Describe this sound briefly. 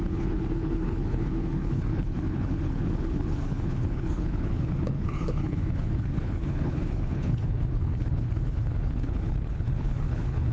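A car driving, heard from inside its cabin: a steady, loud low rumble of engine and tyre noise.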